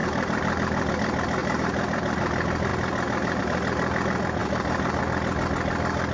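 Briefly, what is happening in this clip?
John Deere 4630's six-cylinder turbo diesel starting cold without its block heater.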